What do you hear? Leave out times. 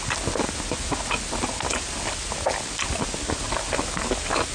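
Close-up chewing and mouth sounds of a person eating chicken fried rice (nasi goreng), with a spoon clicking and scraping against the paper wrapper now and then as he scoops up more.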